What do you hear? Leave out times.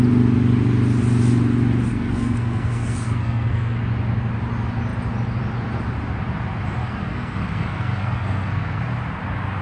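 Car engine running with a steady low drone.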